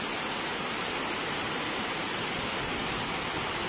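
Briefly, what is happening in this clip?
Heavy rain pouring steadily over city rooftops: a loud, even hiss that keeps up without a break.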